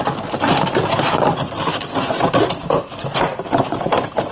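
Cardboard boxes of cubic firecrackers being handled and slid against each other: irregular light knocks, clicks and scraping.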